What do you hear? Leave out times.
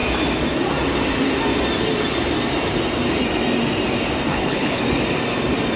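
Electric ride-on toy motorbike running: its small motor whining and its plastic wheels rolling over a tiled floor, a steady grinding noise.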